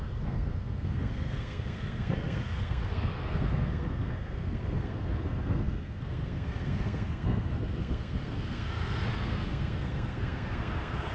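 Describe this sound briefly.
Wind buffeting the microphone of a moving vehicle, a steady low rumble, with engine and road noise underneath.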